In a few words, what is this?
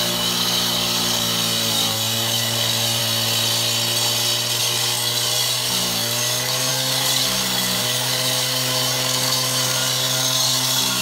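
cut-off saw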